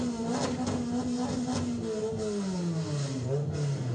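Car engine running at high revs, then the revs falling steadily over about two seconds as it winds down.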